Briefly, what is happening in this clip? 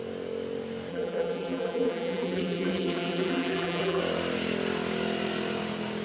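A motor vehicle's engine passing by.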